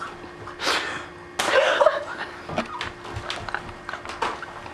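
A stretched rubber band snapped against a man's bare back: a sharp smack about one and a half seconds in, a loud cry right after it, then laughter.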